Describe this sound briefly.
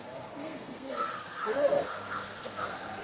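Birds calling around a bear feeding area.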